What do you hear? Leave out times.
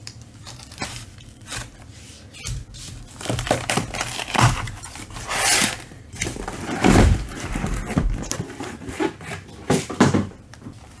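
Baseball card pack wrappers being torn open and the packs and cards handled: faint, irregular tearing and rustling.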